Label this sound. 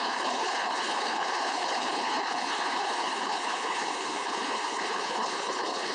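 stream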